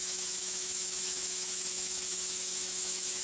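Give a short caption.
International 1150 grinder-mixer running, its PTO-driven hammermill grinding shelled corn as an auger pours the grain into the hopper: a steady whirring hiss over a low steady hum.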